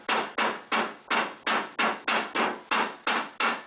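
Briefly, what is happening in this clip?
Hammer blows on the unfinished pine slats of a wooden bunk-bed frame, struck in runs.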